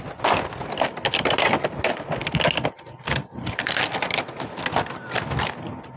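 Plastic packaging crinkling and crackling irregularly as cat food is handled and set out.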